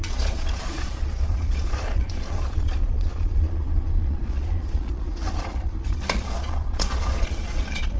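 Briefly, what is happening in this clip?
Peanuts dry-roasting in a pan, stirred with a wooden spoon: the dry nuts rattle and scrape against the pan in irregular clicks and rasps, over a steady low hum. The nuts are nearly done, and the cook takes their sound in the pan as one of the signs that they are almost ready.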